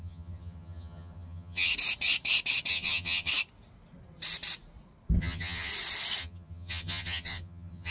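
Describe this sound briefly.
Aerosol mass airflow sensor cleaner spraying onto a sensor to wash off dust and build-up. It comes in a string of hissing bursts.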